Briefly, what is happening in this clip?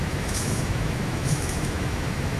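A Wade & Butcher straight razor with a heavy hollow grind scraping through lathered stubble.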